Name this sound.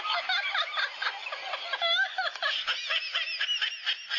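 laughter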